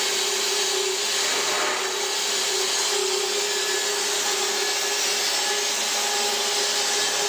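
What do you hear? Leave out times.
PVC profile extrusion line running: a steady mechanical whir and airy hiss with a constant mid-pitched hum held underneath.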